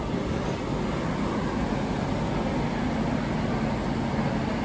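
Steady room noise inside a shop: a constant hum and hiss of ventilation and equipment, with no distinct events.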